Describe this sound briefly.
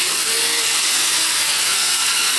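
Handheld electric coconut scraper running at its slow setting, its stainless steel dome cutter grating the flesh out of a coconut half: a steady motor whir with a scraping hiss, the motor's pitch wavering as the cutter bites into the flesh.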